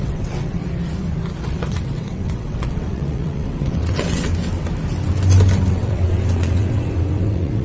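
Handling noises from a potted bonsai being turned in the hands: scattered clicks and rustles of the pot and leaves, louder about four to five and a half seconds in, over a steady low hum.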